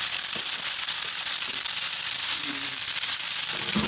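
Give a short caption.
Raw chicken pieces sizzling and crackling in hot oil in a wok as they are added.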